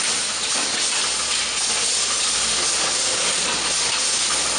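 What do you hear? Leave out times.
Automatic carton packing machine running over a roller conveyor: a loud, steady hiss with frequent clicks and knocks.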